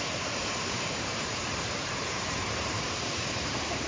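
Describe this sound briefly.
Steady rush of a waterfall: water pouring over the lip of the falls in an even, unbroken roar of noise.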